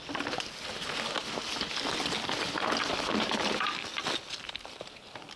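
Mountain bike tyres rolling over dry leaves and loose stones on a rocky trail: a steady crunching and crackling with many sharp clicks and rattles, loudest in the middle and fading near the end.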